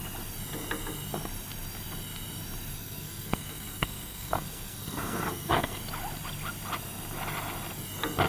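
Gas torch flame hissing steadily on body solder while a wax-lubricated wooden paddle is pressed over the softened solder, with scattered short sizzles and crackles like meat on a grill, the loudest about five and a half seconds in and near the end.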